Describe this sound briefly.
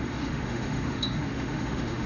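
Logan metal lathe running under power.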